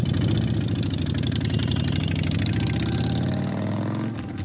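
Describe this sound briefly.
Motorcycle engine running with a rapid, even beat.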